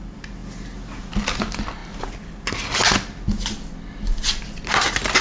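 Packaging being handled and rustled: a series of short, irregular rustles and light knocks, loudest about three seconds in and again in a quick run near the end.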